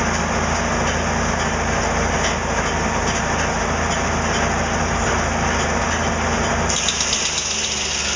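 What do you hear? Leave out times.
Antique circular sawmill running, its power unit running steadily with the big blade spinning and not yet in the wood.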